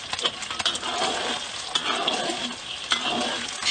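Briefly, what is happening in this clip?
Beaten eggs sizzling in hot oil in a pan while being stir-fried and scrambled with a spatula, which clicks and scrapes against the pan again and again over the frying hiss.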